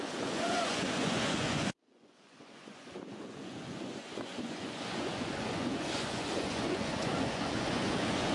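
Surf breaking on rocks, mixed with wind buffeting the microphone. The sound cuts out abruptly about two seconds in and fades back up over the following few seconds.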